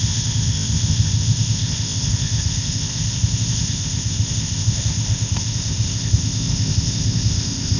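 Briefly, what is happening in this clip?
Steady high-pitched drone of insects, over a low rumble.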